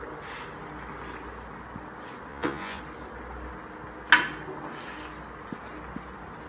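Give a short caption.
Metal slotted ladle knocking and scraping against a metal wok while noodles are scooped out of hot water: a few sharp clinks.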